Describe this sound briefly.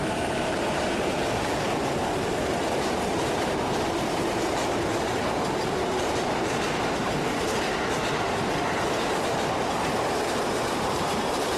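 Sotetsu 11000 series electric commuter train pulling out of the station and running past close by, a loud, steady rumble of wheels and motors.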